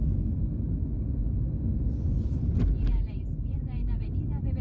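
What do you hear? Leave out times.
Car interior: steady low engine and road rumble of a car driving slowly through city streets, with voices talking at times.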